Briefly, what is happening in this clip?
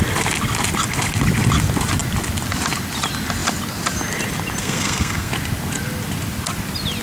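A horse's hoofbeats on arena sand as it trots away, the soft thuds growing fainter and sparser.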